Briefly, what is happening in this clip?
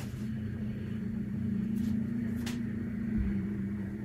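A steady low mechanical hum in a small room.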